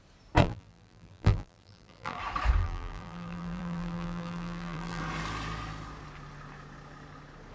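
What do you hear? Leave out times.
Heavy bags and cases being set down with a series of sharp thumps and clunks.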